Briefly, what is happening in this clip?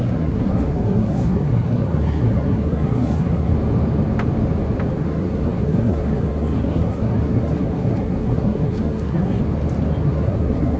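Airbus A320 jet engines and rushing air heard from inside the passenger cabin during the climb after takeoff: a loud, steady low rumble with a faint steady hum, slowly easing in loudness.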